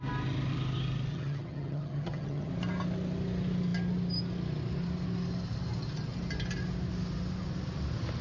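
Roadside street noise: a steady engine drone of motor traffic, with a few light metallic clinks and clicks. The sound cuts out completely for a split second near the start.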